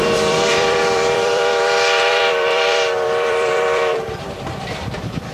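Steam locomotive's whistle blowing one long steady blast that cuts off about four seconds in, leaving the clatter of the passenger car's wheels over the rail joints.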